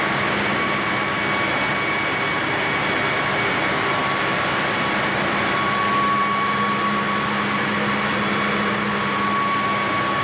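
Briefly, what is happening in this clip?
Ship's engine-room machinery running: a loud, steady roar with a low hum and a high whine that comes and goes.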